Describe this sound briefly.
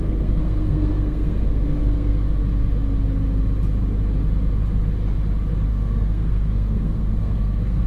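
JR Hokkaido 721 series electric train (KuMoHa 721 motor car, MT61 DC motors, 4.82 gear ratio) decelerating, heard inside the passenger cabin: a whine from the gears and motors falling slowly in pitch as the train slows, over a steady low rumble of wheels and hum.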